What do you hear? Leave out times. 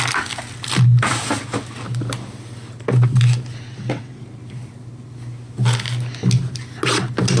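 Plastic wrapping and wrapped trading-card packs crinkling and rustling as a sealed card box is opened and its packs handled and set down on the table, in irregular rustles with occasional tearing.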